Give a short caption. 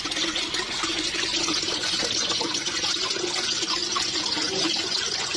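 Steady splashing of water: a stream pouring into a koi pond while koi thrash at the surface taking food pellets.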